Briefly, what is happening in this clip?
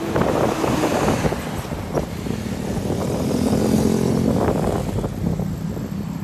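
A motor vehicle's engine passing close by.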